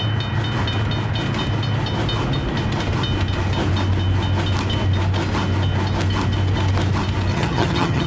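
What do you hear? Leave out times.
A train rolling past with a steady low rumble.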